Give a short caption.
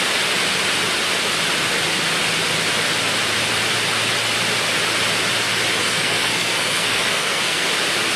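A steady, even hiss, like static or rushing water.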